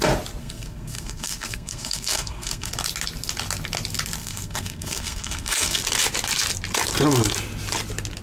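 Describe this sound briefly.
Trading-card pack wrappers from a 2018-19 Panini Court Kings basketball case crinkling and tearing as packs are opened by hand.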